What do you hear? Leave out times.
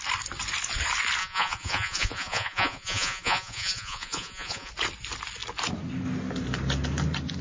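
A hand squishes clear slime packed with foam beads, making dense crackling and crunching.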